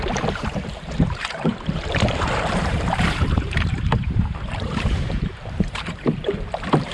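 Wooden oars splashing and knocking in their oarlocks as a small rowboat is rowed, with irregular knocks and splashes over a steady rumble of wind on the microphone.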